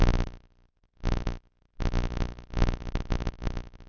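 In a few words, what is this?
plastic bag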